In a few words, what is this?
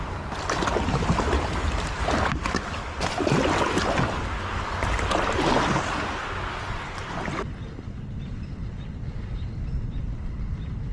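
kayak paddle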